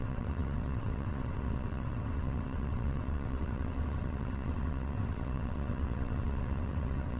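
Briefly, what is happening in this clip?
Steady engine and road noise heard from inside a truck cab while cruising on a highway: an even low rumble that does not change.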